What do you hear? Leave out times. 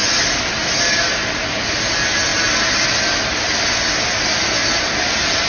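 Steady, loud machinery noise in a metal workshop: a rushing hiss over a low steady hum.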